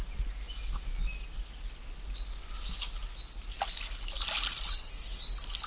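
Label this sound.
fish splashing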